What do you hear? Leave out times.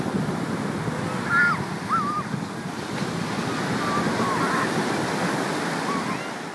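Ocean surf breaking and washing over coastal rocks, a steady rush of water.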